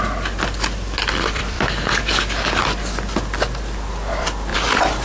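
Soft clicks and rustles of hands handling the pages of a glossy paper brochure on a table, with a louder couple of rustles about four and a half seconds in.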